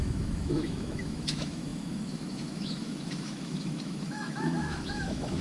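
Chickens clucking and crowing over a steady outdoor background hiss, with a longer call about four seconds in and one sharp click about a second in.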